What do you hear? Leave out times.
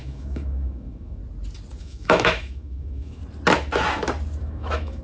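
Clear plastic tubs being handled, set down and stacked on a tabletop: irregular sharp plastic knocks and clicks, about a dozen, some with a brief scuff, over a low steady hum.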